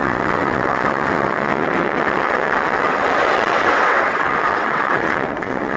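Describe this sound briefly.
Steady rushing of wind over the microphone of a helmet-mounted camera during a downhill ski run, mixed with the hiss of skis sliding on groomed snow. It swells and eases slightly with speed and turns.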